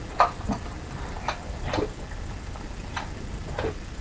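Scattered light clicks and knocks, about six spread irregularly with the sharpest about half a second in, from hands working on a Stihl 026 chainsaw whose engine is not running.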